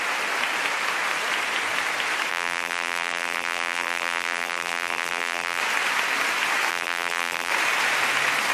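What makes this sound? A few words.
audience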